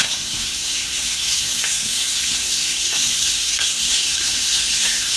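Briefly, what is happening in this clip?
Meat and potato chunks sizzling in a frying pan, stirred with a wooden spatula that clicks and knocks against the pan now and then.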